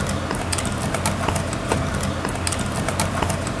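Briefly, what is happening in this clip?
Typing on a laptop keyboard: irregular light keystrokes.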